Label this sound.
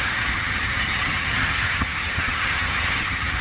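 skiing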